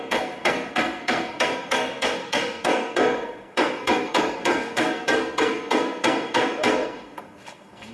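Hammer blows struck in a quick, even rhythm, about three a second. There is a short break about three seconds in, and the hammering stops about six and a half seconds in.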